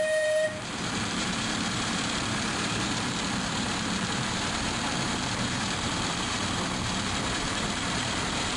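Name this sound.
miniature train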